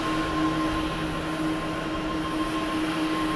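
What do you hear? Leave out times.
All Nippon Airways Boeing 777-200ER jet engines running as the airliner rolls out on the runway after landing. A steady jet whine and rush.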